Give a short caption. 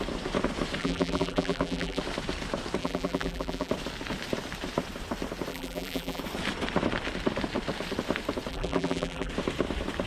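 Bicycle tyres rolling over the path with a steady, dense crackle, over a low rumble of wind on the microphone.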